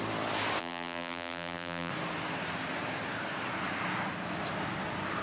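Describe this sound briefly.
Road traffic: a steady engine hum.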